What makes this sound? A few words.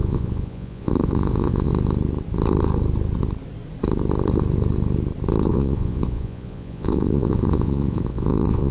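cat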